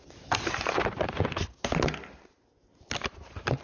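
Phone handling noise: fingers rubbing and brushing over the phone's microphone as it is gripped and moved, a rustling crackle, then two light knocks near the end.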